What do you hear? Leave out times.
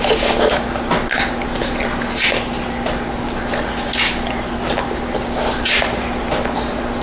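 Toddlers chewing juicy orange segments and blueberries.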